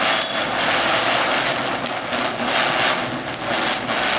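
Ground chakkar firework (Sri Kaliswari ground spinner) spinning and throwing sparks: a steady hiss of burning composition, with a few sharp ticks about two seconds apart.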